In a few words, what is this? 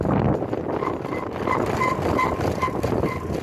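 wind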